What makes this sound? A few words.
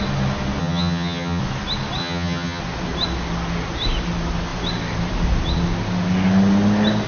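model boat motor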